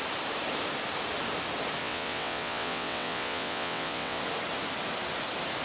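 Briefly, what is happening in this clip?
Waterfall pouring down a narrow rock cleft: a steady, even rush of falling water.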